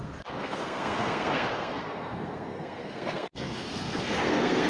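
Ocean surf surging and washing over a rock ledge, with wind buffeting the microphone. A brief break about three and a half seconds in, after which the surf is louder.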